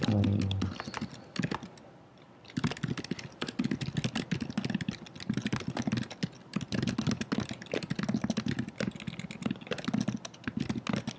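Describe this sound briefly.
Typing on a computer keyboard: quick runs of keystrokes while code is entered.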